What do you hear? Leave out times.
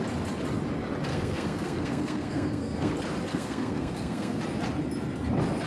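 Hexagonal wire mesh (gabion basket) weaving machine running, with a loud, continuous metallic clatter and rattle.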